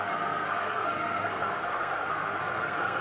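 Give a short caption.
CNC milling machine spindle running steadily while a twist drill cuts into the induction-hardened steel bedway of a Harrison M300 lathe; an even, unchanging rushing sound with a faint high whine over it.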